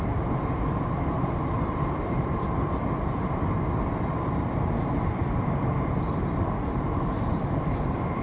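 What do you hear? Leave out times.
Steady running noise heard inside the cabin of a Qingdao Metro Line 11 train, a CRRC Sifang-built Type B metro car, as it runs at speed on elevated track: a dense rumble of wheels on rail with a faint steady high whine above it.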